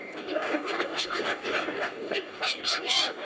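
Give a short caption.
A crowded flock of mute swans and mallards feeding on a river, a busy continuous mix of waterfowl calls and short clicks of bill and water.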